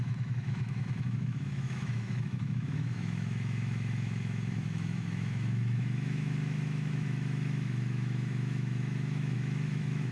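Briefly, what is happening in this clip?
Motorcycle engine idling.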